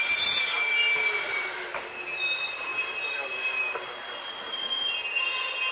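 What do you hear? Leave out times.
Passenger train's coaches rolling slowly past on the adjacent track, their wheels squealing against the rails in several thin high tones that come and go over a steady rumble.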